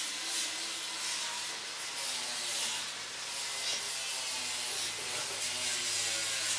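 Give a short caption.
Power tool scrubbing the steel surface of a scrap-metal sculpture: a steady, loud abrasive rubbing, with a motor tone underneath that wavers up and down in pitch as the tool is worked over the metal.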